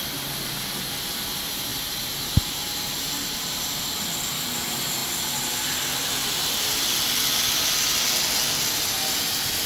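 Steady hiss of background room noise, swelling slightly past the middle, with one short click about two and a half seconds in.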